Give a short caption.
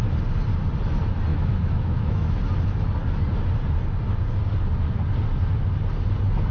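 Steady low rumble of tyre and engine noise inside a moving car's cabin.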